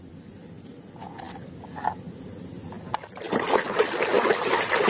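A hand swishing and splashing through a tub of dirty wash water, starting about three and a half seconds in after a quieter stretch with a few faint knocks.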